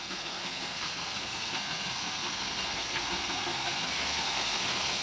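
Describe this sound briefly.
A 1925 Côtes-du-Nord steam locomotive approaching and passing close by with a green carriage, steam hissing and wheels running on the rails.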